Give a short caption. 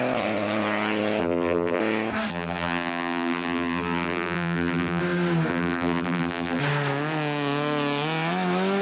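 Rally cars at full effort on a tarmac stage, passing one after another, their engines revving up and dropping back over and over through gear changes and braking for corners.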